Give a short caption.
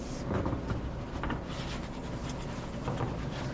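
Pizza-kitchen work sounds.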